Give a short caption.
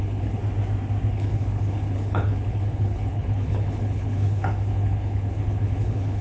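Steady low hum with a handful of light clicks and knocks as a wooden rolling pin rolls dough flat on a board.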